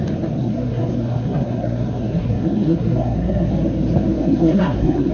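A steady low engine drone with a held hum runs throughout. Faint voices and a few light knocks sit over it.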